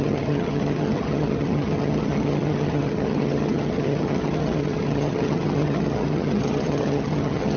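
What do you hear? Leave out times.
Steady cabin noise inside an Embraer E170 in flight: the drone of its General Electric CF34 turbofan engines mixed with airflow, low and unchanging.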